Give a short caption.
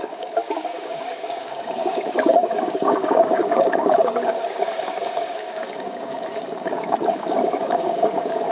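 Scuba diver's breathing picked up through an underwater camera housing.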